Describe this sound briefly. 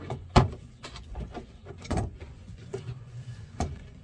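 Plastic quick-release latches clicking open and a carpeted boat wall panel knocking and bumping as it is worked loose and lifted out, with several sharp knocks.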